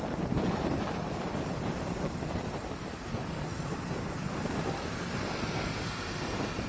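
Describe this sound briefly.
Motorcycle engine running on the move, its pitch rising and falling with the throttle, over wind on the microphone and the hum of surrounding road traffic.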